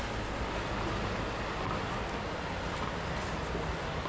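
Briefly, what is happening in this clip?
Steady street-traffic noise and low road rumble heard from a moving bicycle.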